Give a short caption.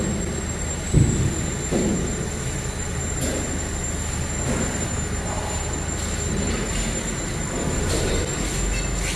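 Steady industrial machinery noise with a thin, high whine running through it, broken by four or five sharp metallic knocks.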